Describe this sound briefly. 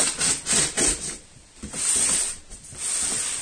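Packing tape on a cardboard box being cut with scissors and peeled off: bouts of crackly scratching and snipping, with several longer tearing rips as strips of tape pull away from the cardboard.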